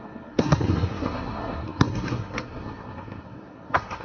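Aerial firework shells bursting: a quick pair of sharp bangs just after the start, another bang about two seconds in and a double bang near the end, with a rumbling echo between them.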